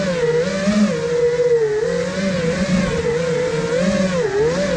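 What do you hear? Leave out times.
Brushless motors and propellers of a 5-inch FPV quadcopter (iFlight Nazgul Evoque F5) whining, the pitch wavering up and down with the throttle.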